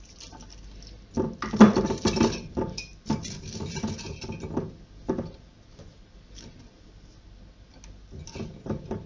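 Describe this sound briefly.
Raw cabbage pieces and grated carrot being packed by hand into a large glass jar: scattered knocks and clinks against the glass, with short rustles of the cabbage between them.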